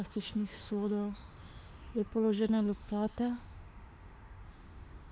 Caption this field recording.
spoken words, sunday spring afternoon